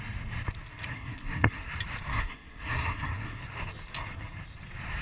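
Scattered light knocks and taps over an uneven low rumble, as fishing line is hauled in by hand over a boat's stern with a small fish on it.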